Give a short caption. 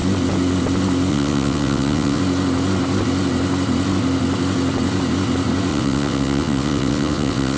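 2016 BMW S1000R's 999 cc inline-four engine idling steadily, just started on its freshly refilled engine oil after an oil and filter change.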